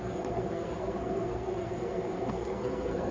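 Steady background hum and hiss, with a few faint, short clicks from the late 2008 aluminum MacBook's glass trackpad as About This Mac is opened.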